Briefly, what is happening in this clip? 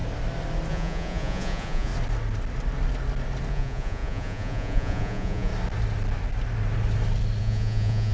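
Car engine and road noise heard from inside the cabin while driving.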